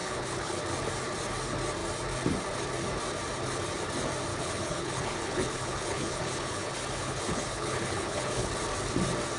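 BCX Laser fiber laser marking machine running as it engraves a picture into stainless steel: a steady, even hiss and hum with a faint, rapid fine ticking.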